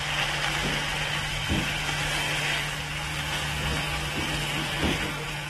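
Shredded chicken frying in a pan with coconut milk, a faint steady sizzle with a few light knocks of the spatula as it is stirred; the coconut milk is cooking down until dry.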